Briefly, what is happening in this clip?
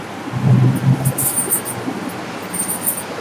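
Pen scratching on paper in short, separate strokes as words are written.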